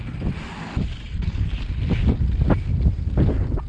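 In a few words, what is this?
inline skates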